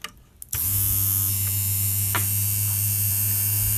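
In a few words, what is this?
electric motor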